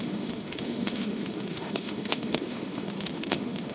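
Open wood fire crackling, with irregular sharp pops and snaps over a steady low noise.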